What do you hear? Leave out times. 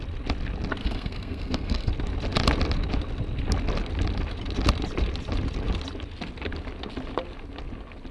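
Mountain bike riding over dirt singletrack, heard from the moving bike: a steady rolling rattle with many small knocks and clatters from the tyres and bike over the rough trail, and a low rumble of wind on the microphone.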